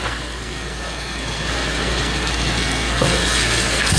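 Sliced onions sizzling in hot oil in a stainless steel pot, a steady even hiss. Near the end a spatula starts stirring them, with a brief louder knock and scrape against the pot.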